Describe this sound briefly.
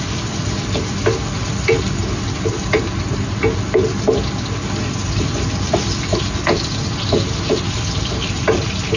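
Chopped garlic, ginger and bay leaves sizzling steadily in hot olive oil in a frying pan, with a wooden spatula knocking and scraping against the pan at irregular moments as they are stirred.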